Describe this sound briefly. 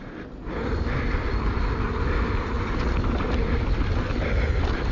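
Mountain bike riding down a rough dirt trail: continuous tyre rumble on dirt and stones with frequent knocks and rattles from the bike, and wind buffeting the microphone.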